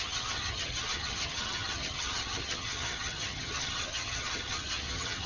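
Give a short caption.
Coffee beans rattling and tumbling in a hand-cranked mesh drum roaster as it turns over a portable gas stove, with a low rumble from the burner underneath.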